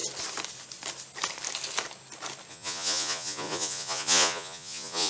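Tortilla chip bag crinkling as a box knife slits it open, with many small crackles and one loud sharp crackle about four seconds in.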